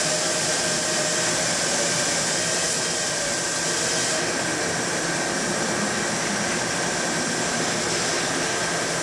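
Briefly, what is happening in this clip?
Mori Seiki NTX2000 mill-turn machine milling spiral grooves into a 4140 steel mandrel: a steady spindle whine and cutting noise over a continuous hiss.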